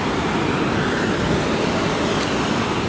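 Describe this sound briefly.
Steady wind rushing and rumbling over the phone's microphone high up on an open skyscraper ledge.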